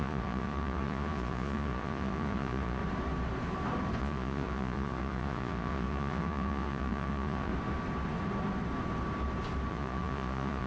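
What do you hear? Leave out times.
Running noise of an NS ICM electric multiple unit heard from the driver's cab.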